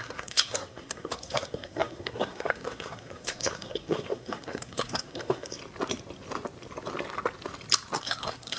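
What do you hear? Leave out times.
A person biting and chewing cooked octopus in spicy sauce close to a clip-on microphone.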